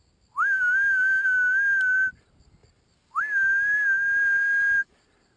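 A person whistling two long, loud notes, each sliding up at the start and then held steady.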